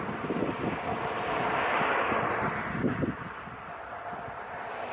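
Distant Airbus Beluga twin-engine cargo jet, its engines giving a steady rushing noise that fades somewhat after the middle. Light wind on the microphone, with a brief bump about two and a half seconds in.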